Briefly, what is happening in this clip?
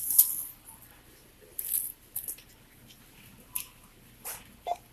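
Thin plastic grocery bags rustling and crinkling in irregular bursts as items are scanned and packed at a self-checkout, with clicks and knocks of items handled and set down, and a few short beeps.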